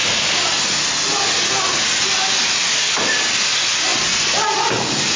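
A steady, loud hiss, with faint voices in the background and two short knocks, about three and four and a half seconds in.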